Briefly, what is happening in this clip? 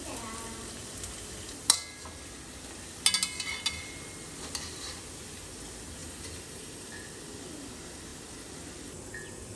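Battered fritters deep-frying in hot oil in a wok, a steady sizzle throughout. A stainless mesh skimmer clinks against the pan a few times as pieces are scooped out.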